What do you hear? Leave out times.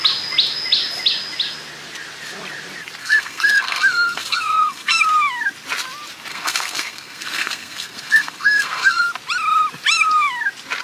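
Puppies whimpering.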